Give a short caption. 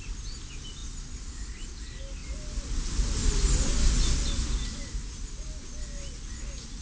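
Outdoor ambience.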